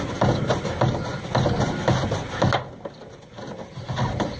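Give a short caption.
The plastic drain-valve cover of a two-tub washing machine being fitted back onto the valve body by hand.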